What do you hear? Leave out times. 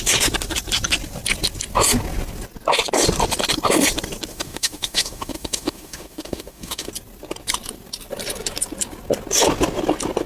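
Close-up eating sounds.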